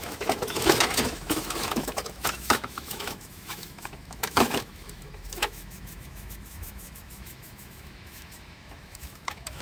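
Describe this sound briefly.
Scrap metal and plastic power tools, motors and cables clattering and clinking as they are shifted by hand in a scrap heap, in irregular bursts of knocks and rattles.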